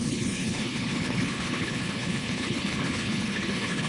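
Leco BG-32 dual belt grinder running with water flowing over its silicon carbide belts: a steady motor hum with a wet hiss. From about half a second in, a resin-mounted sample pressed onto the 240-grit belt adds a steady grinding hiss.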